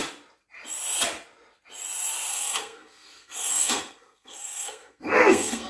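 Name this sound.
breathing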